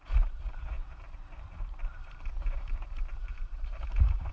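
Bicycle rolling fast over a rough dirt trail, heard from a handlebar-mounted camera: a steady low rumble of wind and vibration on the microphone, with the bike rattling and knocking over bumps, a sharp knock a moment in and another near the end.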